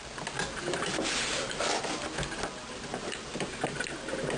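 Irregular light clicks and rattles of a power cable's plug being handled and pushed into the socket of a WD My Book external hard drive, with a short rustle about one and a half seconds in.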